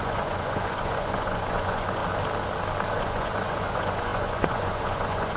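Steady hiss and crackle of an old optical film soundtrack with a low hum, and one sharper click near the end.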